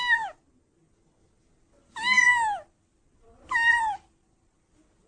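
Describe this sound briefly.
A cat meowing again and again: one long meow falling in pitch.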